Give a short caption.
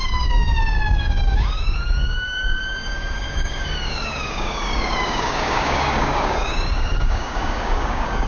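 Ambulance sirens in traffic.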